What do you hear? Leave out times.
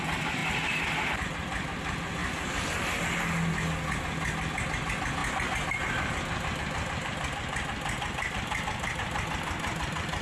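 Diesel engine of a homemade mobile rice-huller being hand-cranked.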